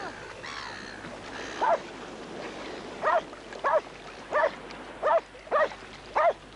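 A dog barking: seven short barks, the first about two seconds in, then a steady run of six about two-thirds of a second apart.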